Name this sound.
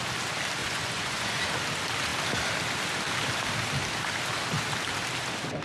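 rain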